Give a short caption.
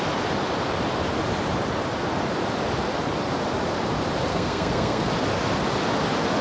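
Sea surf breaking and washing up a sandy beach: a steady, continuous rush.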